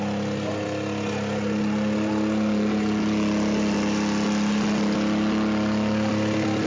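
Jaguar 5.3-litre V12 engine of a giant custom motorcycle running at a steady, raised speed, getting a little louder about two seconds in.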